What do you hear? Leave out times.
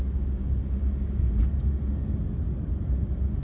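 Car engine and road rumble heard from inside the cabin while driving.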